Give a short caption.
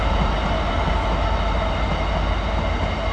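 A freight train hauled by a Class 66 diesel locomotive rolling slowly past.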